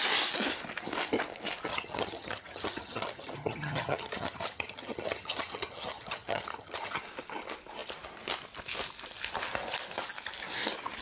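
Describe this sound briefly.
Close-miked eating: steady wet chewing of pork bulgogi wrapped in lettuce leaves with kimchi.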